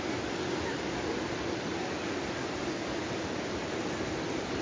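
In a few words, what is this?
river rapids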